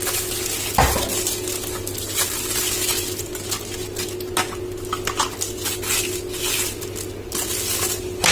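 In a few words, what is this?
plastic packaging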